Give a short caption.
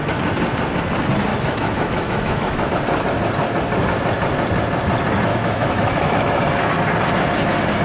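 Several heavy crawler excavators working in a rock pit: diesel engines and hydraulics running in a steady mechanical din, with scattered knocks of buckets and rock.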